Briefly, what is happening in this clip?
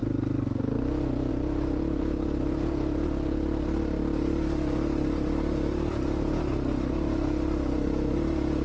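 ATV engine running at a steady, even pitch while the machine travels along a rough dirt trail.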